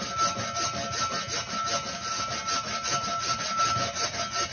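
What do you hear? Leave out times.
Coarse aluminium hand file rasping back and forth in quick repeated strokes over the weld beads of a welded aluminium motorcycle cylinder head, dressing the welds down flush.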